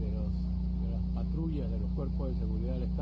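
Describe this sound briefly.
A man speaking Spanish, narrating from a phone video, over a steady low drone.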